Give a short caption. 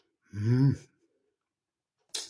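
A man eating a chocolate-coated ice cream lolly: soft mouth and chewing noises and short breaths through the nose.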